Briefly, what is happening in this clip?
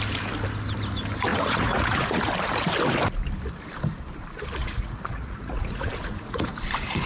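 Kayak paddle strokes on calm river water.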